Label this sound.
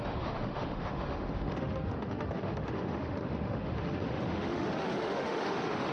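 wind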